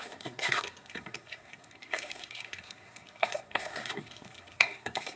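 Wooden spoon stirring hot apple filling in a stainless steel saucepan set in an ice-water bath, with irregular scrapes, taps and clinks against the pan.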